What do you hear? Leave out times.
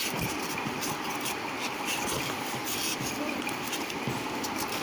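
Hands working inside a cardboard box, fitting a strip of polystyrene foam against its walls: irregular rubbing, scraping and light knocks on the cardboard.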